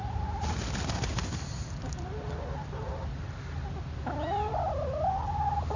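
Hens calling with drawn-out notes that waver and slide in pitch, a short run near the start and a longer stretch about four and a half seconds in. About half a second in, a short rustling noise.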